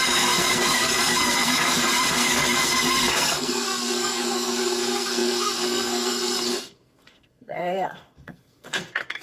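An old, much-used KitchenAid stand mixer running, its flat beater working stiff sugar-cookie dough in the bowl. About three and a half seconds in the motor noise drops to a quieter, steadier hum, and it cuts off suddenly about seven seconds in, followed by a few sharp clicks.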